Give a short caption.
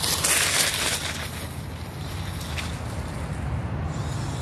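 Brushed-motor ECX Torment 1/18-scale RC truck driving over grass and dry leaves, under a steady low hum.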